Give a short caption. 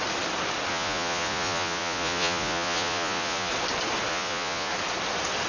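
Steady heavy rain, a dense even hiss.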